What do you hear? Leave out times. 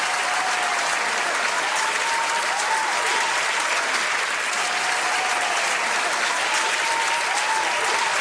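Large audience applauding.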